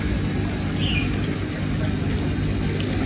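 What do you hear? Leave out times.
Steady low mechanical hum with a few faint, short bird chirps over it.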